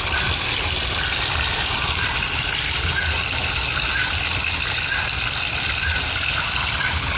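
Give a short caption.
Steady trickling water at a catfish fry pond, over a low rumble.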